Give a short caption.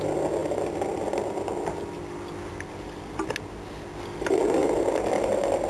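Plastic ball rolling around the circular plastic track of a Bergan Turbo Scratcher cat toy, batted along by a cat's paw.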